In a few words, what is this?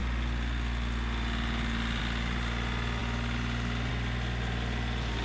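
tractor engine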